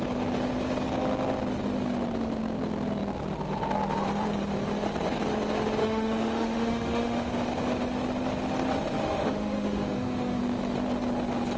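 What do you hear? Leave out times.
Volvo S60 Challenge race car's five-cylinder engine at racing speed, heard from inside the stripped cockpit. The engine note climbs through the revs and drops or dips several times with gear changes and lifts for corners, over constant road and wind noise.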